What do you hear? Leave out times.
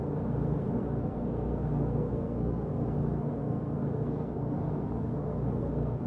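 Steady low mechanical drone with several held tones in the bass, even in level throughout; no separate thumps or footfalls stand out.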